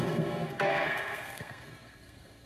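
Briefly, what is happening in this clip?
Handling clunks and a sharp knock as the suspension tools are set under the tire.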